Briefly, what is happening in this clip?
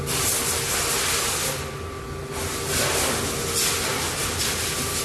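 Two bursts of loud hissing from a jet of pressurised gas.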